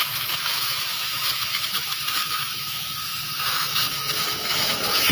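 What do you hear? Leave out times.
Compressed air hissing steadily from an air blow gun held against the oil hole in a Yamaha Vixion's crankshaft end. It is trying to blast clear a clogged oil passage that should feed the connecting rod; the mechanic blames this blockage for the engine's overheating.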